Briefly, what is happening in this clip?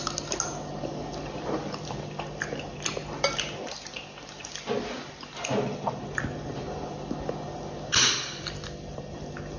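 Metal spoon clinking and scraping against a glass bowl while eating, with chewing between spoonfuls.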